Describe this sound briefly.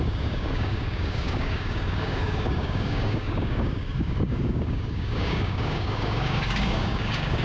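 Yezdi Scrambler's single-cylinder engine running steadily on the move, with wind rushing over the microphone.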